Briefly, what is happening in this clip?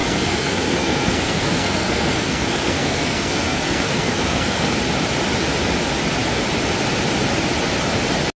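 Flood-swollen mountain stream rushing over boulders in a steady wash of whitewater, running high after heavy rain.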